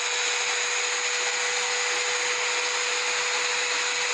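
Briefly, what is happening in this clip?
Electric drill mounted upright as a homemade drum sander, running steadily with a constant motor whine while the edge of a cut-out wooden board is sanded against the sandpaper drum.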